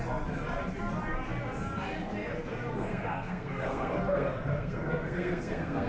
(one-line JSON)
{"title": "The Dorset, Cafe, Brighton - The Dorset, Cafe - Friday Afternoon", "date": "2010-02-05 19:02:00", "description": "Friday afternoon, The Dorset Cafe, Brighton", "latitude": "50.83", "longitude": "-0.14", "altitude": "21", "timezone": "Europe/London"}